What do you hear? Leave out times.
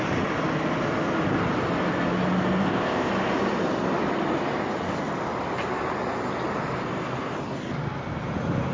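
Road traffic going by: engines and tyres of cars and trucks, with a low engine hum, swelling and fading as vehicles pass.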